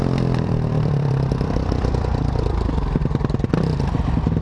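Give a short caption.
Enduro dirt bike's engine revving up and falling back again and again as it is ridden through gears, heard close from the rider's helmet.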